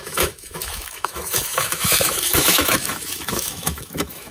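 Clicks and rattles of a wire grill rack being worked into the bottom of a folding sheet-metal charcoal chimney until it snaps in place, with a busier run of clatter and scraping about halfway through.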